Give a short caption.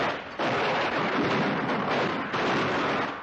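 A big car rolling over on pavement.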